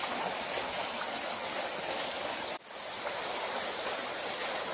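Steady rushing hiss of running water from a stream, briefly cut off about three seconds in.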